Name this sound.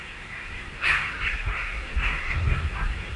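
crow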